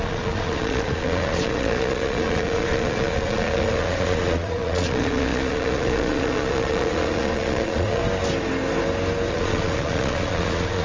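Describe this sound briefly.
Truck-mounted concrete pump running steadily, pumping concrete through its delivery hose with a loud, even engine and hydraulic drone.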